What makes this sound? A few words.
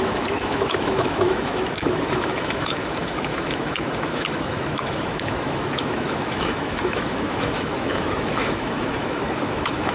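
beetle shell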